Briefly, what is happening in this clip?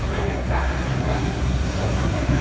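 Street ambience: steady low traffic noise with snatches of voices from people nearby.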